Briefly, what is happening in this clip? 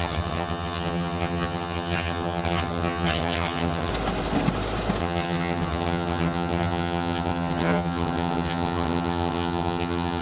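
An engine running steadily, its pitch shifting a few times, with scattered knocks and scrapes over it.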